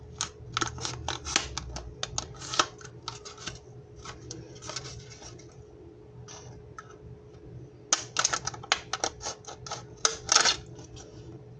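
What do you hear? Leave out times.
Small scissors snipping through a thin plastic cup: runs of crisp, rapid clicking snips with short pauses between them.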